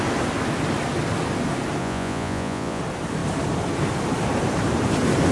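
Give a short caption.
Ocean surf breaking among shoreline rocks and washing up a sandy beach.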